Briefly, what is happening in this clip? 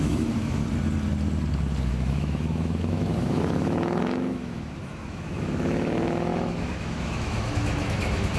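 Loud V8 engines of classic muscle cars running and revving as they pull away one after another, the engine pitch climbing and falling again and again.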